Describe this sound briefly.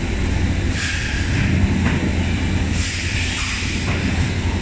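Plastic-bottle production and packaging machinery running with a steady low hum, broken by repeated short bursts of compressed-air hiss at uneven intervals from the pneumatic machines.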